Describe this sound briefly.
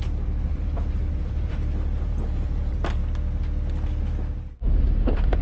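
An engine running at a steady low drone.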